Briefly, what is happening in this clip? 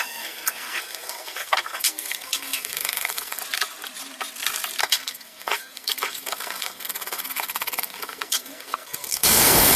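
A knife cutting and scraping through a crumb-foam seat pad, giving scattered light clicks.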